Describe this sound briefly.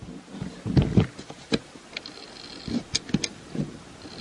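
Handling noise from the phone recording on the desk as it is moved: a run of irregular knocks and clicks.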